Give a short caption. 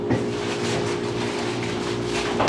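A plastic bread bag rustling as it is handled.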